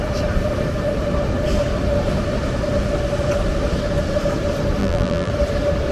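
Steady low rumble with a constant mid-pitched hum, unchanging throughout, with a few faint light ticks.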